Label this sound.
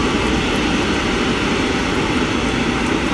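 jet engine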